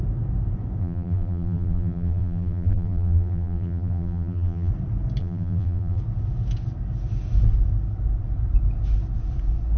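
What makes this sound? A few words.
vehicle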